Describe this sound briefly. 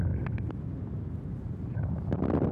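Airflow rushing and buffeting over the camera microphone of a paraglider in flight.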